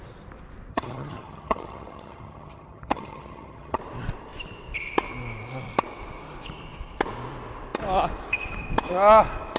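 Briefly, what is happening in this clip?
Tennis rally on an indoor hard court.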